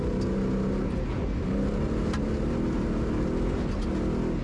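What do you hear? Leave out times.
Off-road competition 4x4 driven hard over a rough dirt track: the engine revs under load, its pitch climbing and dropping again and again with throttle and gear changes, over a steady rumble of the drive.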